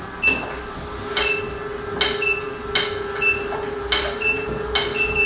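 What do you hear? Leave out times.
LifeSpan recumbent exercise bike's console beeping as its buttons are pressed: about ten short, sharp beeps.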